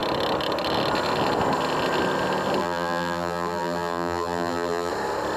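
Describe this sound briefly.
Motorcycle engine running while riding, heard from on board, its pitch sliding up and down with speed.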